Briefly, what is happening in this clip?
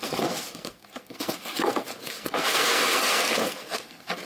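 Cardboard packaging scraping and rubbing as a tight-fitting inner box is forced out of its outer box: a few short scrapes.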